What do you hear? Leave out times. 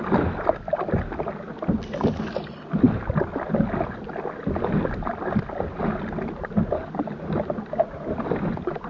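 Water splashing and sloshing as a sit-on-top kayak is paddled: the double-bladed paddle dipping in on alternate sides and water lapping against the hull close by.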